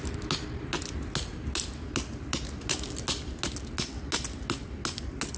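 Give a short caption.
Knife blade of a Kubey 269 (12 cm, flat grind) chopping machete-style into a thin upright wooden branch.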